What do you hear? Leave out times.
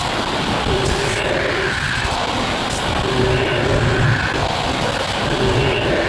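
Mori Seiki horizontal machining center milling aluminum jaws with a half-inch cutter: a steady hiss with a low hum that comes and goes as the tool cuts.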